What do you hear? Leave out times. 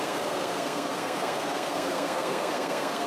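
Metro train running at speed through a tunnel, heard from inside the train: a steady, loud rushing noise of wheels, motors and tunnel air that holds even throughout.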